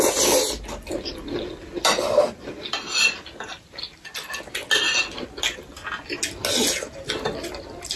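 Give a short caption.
Spoons clinking and scraping against dinner plates while eating, in irregular clicks and short scrapes.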